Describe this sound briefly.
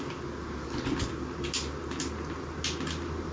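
Scattered small metal clicks and taps as an Allen key works M4 screws loose from a SABRE M20 blaster's metal shell, over a low steady hum.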